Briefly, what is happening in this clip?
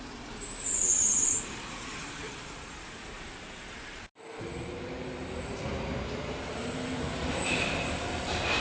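An articulated city bus pulling away.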